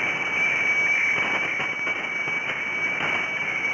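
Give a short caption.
Shortwave radiofax (weather fax) signal heard through a receiver: a steady high tone over a band of radio hiss and static.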